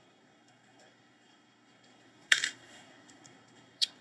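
Small hard plastic LEGO pieces clattering briefly on a hard surface about two and a half seconds in, a quick cluster of a few impacts, over a faint steady hum.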